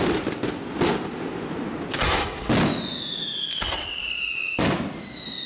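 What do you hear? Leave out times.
Aerial fireworks display: a rapid series of shell bursts going off as sharp bangs, with crackling between them.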